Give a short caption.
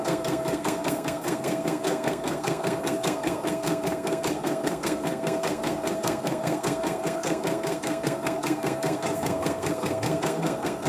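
CNY computerised home embroidery machine stitching a test design: a rapid, even needle clatter over a steady motor whine.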